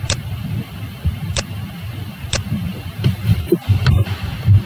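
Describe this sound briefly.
Scattered single clicks of a computer mouse and keyboard, about six in all at irregular intervals, over a faint low hum.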